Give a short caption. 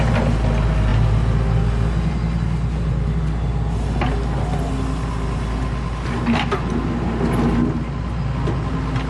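Doosan hydraulic excavator's diesel engine running steadily as it digs.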